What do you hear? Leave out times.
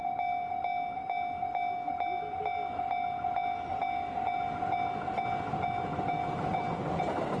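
Japanese level-crossing warning alarm ringing its steady, evenly repeating tone.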